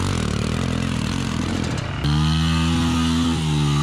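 Yamaha YZ125 two-stroke single-cylinder engine running close up. The revs waver low at first, then about two seconds in the engine note jumps up, gets louder and holds a steady pitch.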